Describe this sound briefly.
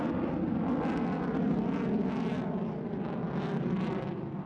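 F-15C Eagle's twin Pratt & Whitney F100 afterburning turbofans running loud in a high-power demonstration pass and climb. The roar has a sweeping, shifting tone as the jet moves across the sky, and a crackling edge.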